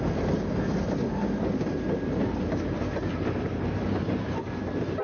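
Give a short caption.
CSX diesel freight train going by.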